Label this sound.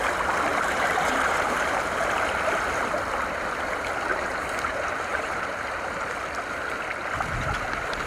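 grass rustling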